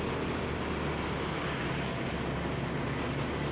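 Motorcycle engine running steadily while riding at low speed, heard from the rider's own bike, under a constant rush of road and wind noise.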